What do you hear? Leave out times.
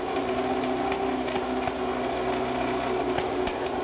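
Ford Cosworth DFV 3.0-litre V8 of a historic Formula One car idling steadily at a fast idle, with scattered sharp crackles.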